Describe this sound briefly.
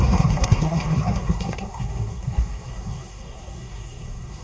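Scuba diver's breathing through a regulator, heard underwater.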